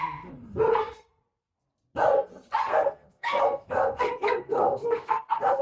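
A dog barking in a rapid series of short barks, about three a second, with a pause of about a second after the first four.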